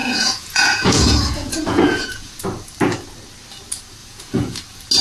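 Wire-mesh skimmer clinking and scraping against a karahi as lightly fried vegetables are scooped out of the pan. There is a run of sharp knocks, the loudest about three-quarters of a second in and another near the end.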